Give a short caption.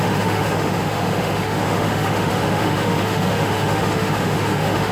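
Fortschritt ZT 303 tractor's four-cylinder diesel engine running steadily as the tractor drives across a field, heard from inside the cab: a low steady drone with a faint steady whine on top.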